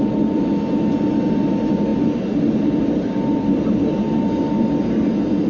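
Airliner turbofan engines heard from inside the passenger cabin during the climb after takeoff: a steady low roar with a faint, steady whine above it.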